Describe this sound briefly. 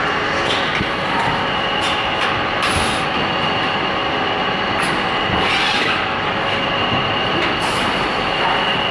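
Meat-packaging line machinery running.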